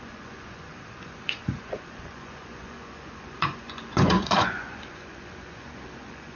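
Light clicks and small knocks from the soldering iron and the wiring being handled at the bridge rectifier inside an opened battery charger, a few scattered at first and the loudest cluster about four seconds in, over a steady faint hiss.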